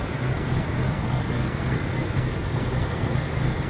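BMW Z3 engine idling steadily with an even low hum, heard from close by in the open engine bay.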